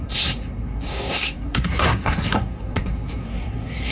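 Aerosol carburetor cleaner (Gumout) hissing out in several short spray bursts through a thin extension straw into the fuel passages of a small-engine primer bulb plate, with a longer burst near the end, to flush clogged gunk out. Light clicks of the plastic plate being handled come between the bursts.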